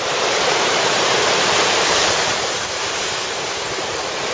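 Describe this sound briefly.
Sea surf washing over a rocky shore.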